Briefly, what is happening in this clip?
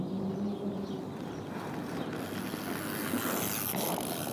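Mini BMX bike being ridden around the camera.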